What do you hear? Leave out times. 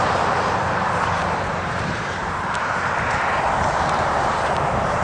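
Jet aircraft engine noise overhead: a loud, steady rushing that slowly fades away.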